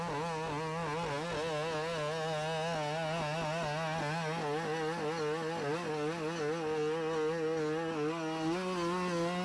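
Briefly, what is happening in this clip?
Boston Dynamics BigDog robot's small two-stroke engine, which drives its hydraulic pump, running with a steady chainsaw-like buzz whose pitch wavers constantly as it walks.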